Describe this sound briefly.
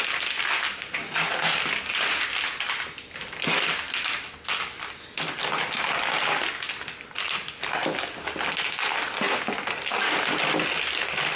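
Plastic soft-plastic bait bags crinkling and rustling in irregular surges as a stack of them is shuffled and handled.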